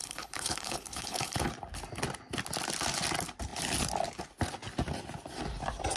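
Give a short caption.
Plastic shrink wrap crinkling and tearing as it is stripped off a cardboard card box.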